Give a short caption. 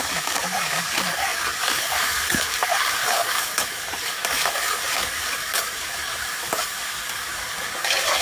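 Food frying in a stainless steel pan on a portable gas stove.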